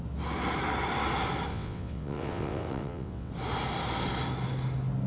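A woman breathing audibly through the nose while holding a deep yoga pose: slow, drawn-out breaths, two long ones with a fainter one between.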